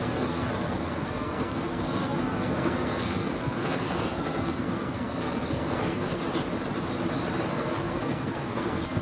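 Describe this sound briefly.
Interior noise of a Daimler Fleetline double-decker bus at cruising speed, heard on the upper deck: the steady drone of its Leyland engine and transmission with road noise and repeated light rattling from the bodywork.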